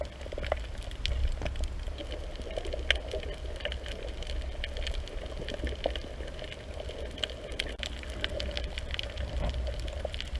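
Underwater ambience heard through an action camera's waterproof housing: a muffled, steady rumble of moving water with many scattered sharp clicks and crackles.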